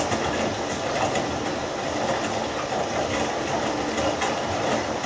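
Hoover Dynamic Next front-loading washing machine in the main wash of a 60 °C cotton cycle, its drum tumbling wet laundry. The tumbling makes a steady swishing with a few soft thumps scattered through it.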